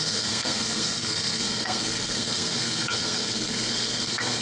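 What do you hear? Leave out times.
Butter and minced shallots sizzling steadily in a frying pan as fish fillets are pan-seared and basted.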